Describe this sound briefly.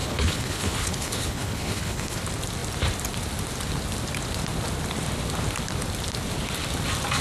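Small campfire crackling with scattered short pops, and a few low knocks as wooden poles are set up.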